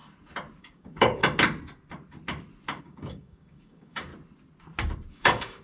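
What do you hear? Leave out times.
Hand tools clanking and knocking against the steel underside and front suspension of a pickup truck during wrench work, in scattered sharp knocks with quiet stretches between.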